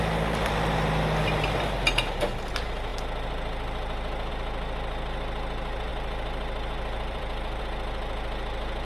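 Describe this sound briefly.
John Deere 540D turbo-diesel skidder engine running.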